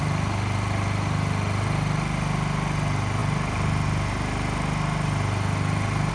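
Two Honda EU2000 inverter generators' small four-stroke engines running steadily, heard up close. Their low hum wavers slightly in pitch and strength.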